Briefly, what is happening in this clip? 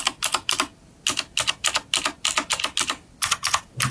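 Cherry MX Board 1.0 TKL RGB mechanical keyboard with clicky Cherry MX Blue switches being typed on in a sound test.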